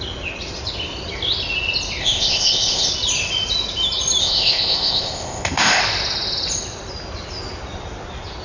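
A small songbird sings a quick run of falling chirps for several seconds. Then a PCP air rifle fires, a single sharp crack followed a split second later by a second knock, likely the pellet striking, with about a second of noise trailing after.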